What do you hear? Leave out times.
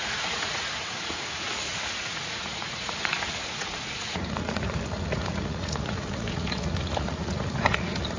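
Pieces of marinated pig skin deep-frying in a wok of hot oil, a steady sizzle with small pops.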